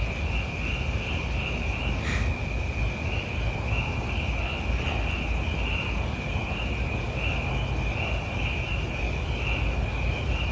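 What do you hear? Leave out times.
Crickets chirping, a faint steady pulsing trill, over a low background rumble.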